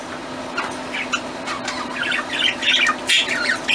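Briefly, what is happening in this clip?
Budgerigars chirping and chattering in quick bursts of short high calls.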